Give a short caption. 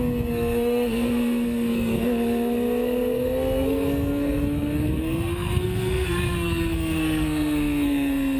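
Yamaha YZF-R6's inline-four engine on track, heard from the handlebars.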